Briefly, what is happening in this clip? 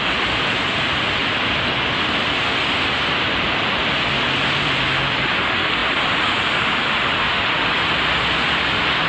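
Water splashing in a fountain: a steady, even rushing hiss that does not change.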